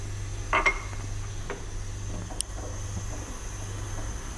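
Black plastic spoon stirring thick soup in a pan, with a few light scrapes and clinks against the pan, the clearest about a second in.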